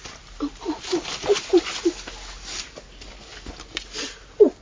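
An animal calling: short calls that each drop in pitch, in quick runs of about four a second, about six in the first half and a louder pair near the end.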